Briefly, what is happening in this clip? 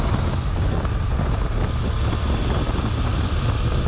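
Heavy wind rumble on the microphone of a motorcycle at highway speed, with the engine's drone underneath, its pitch gliding up and down with the throttle.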